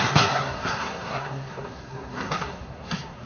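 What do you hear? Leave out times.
Empty 5-gallon plastic pail knocking against a steel drum and the drum pump as it is handled.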